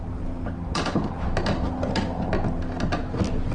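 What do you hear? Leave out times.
Small hand saw blade working at the edge of a metal wall outlet box.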